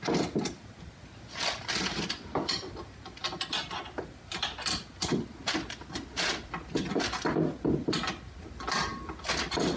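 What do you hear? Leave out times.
Wrenches and steel hardware clinking and clicking irregularly as the nuts and lock washers on the bolts of a tabletop hydraulic press frame are tightened by hand.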